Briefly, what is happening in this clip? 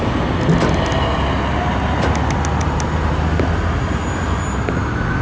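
Urban traffic ambience from a film's placeholder soundtrack.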